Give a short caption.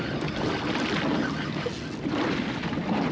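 Wind gusting over the microphone on a small fishing boat, with choppy water slapping the hull in irregular surges.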